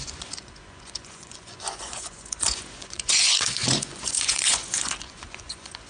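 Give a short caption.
Plastic shrink-wrap film being slit and torn off a small cardboard box, in irregular bursts of crinkling and tearing with quiet gaps between.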